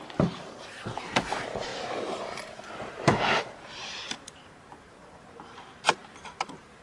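Plastic clicks and rattles of a Volkswagen Scirocco's dashboard air vent being worked by hand, its slats moved about, among rustling handling noise. The clicks come singly and irregularly, and the sharpest falls near the end.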